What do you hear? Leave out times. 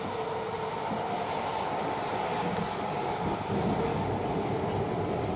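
MAX light rail train heard from inside the passenger car while running: a steady rumble of wheels on rail under an electric motor whine.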